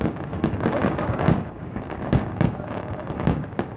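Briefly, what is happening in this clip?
Aerial fireworks display.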